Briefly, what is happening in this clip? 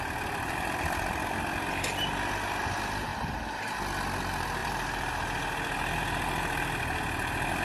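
Massey Ferguson 241 DI tractor's three-cylinder diesel engine running hard under load as the tractor, hitched to a soil-laden trolley, struggles in soft sand.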